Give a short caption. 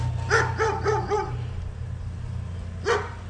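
A dog yipping and barking.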